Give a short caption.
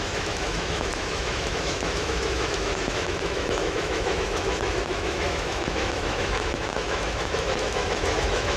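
Steam locomotive 14A, a narrow-gauge NA class 2-6-2T tank engine, approaching under steam: its exhaust beats come up out of a steady hiss of rain and settle into a rapid, even chuffing that grows steadily louder. A few sharp drips or clicks sound early on.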